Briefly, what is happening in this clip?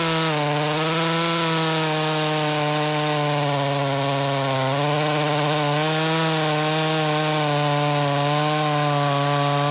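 Echo 2511T top-handle chainsaw's small two-stroke engine held at full throttle through a log with a full-chisel chain, its pitch sagging briefly several times under load.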